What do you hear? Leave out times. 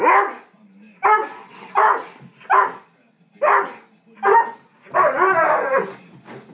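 Two Dobermans play-fighting.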